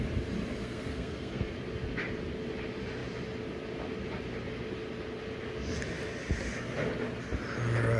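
Low steady background rumble with a faint steady hum that stops about six and a half seconds in, and a few light knocks.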